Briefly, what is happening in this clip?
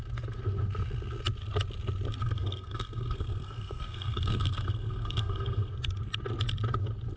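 Mountain bike ridden fast over a woodland dirt trail: wind buffeting the microphone, tyre noise and the bike rattling over bumps.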